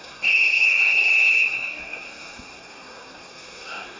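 A referee's whistle gives one long, steady, high blast of about a second and its echo dies away after. It is the long whistle of the backstroke start procedure, calling the swimmers in the water to the wall to take their starting position.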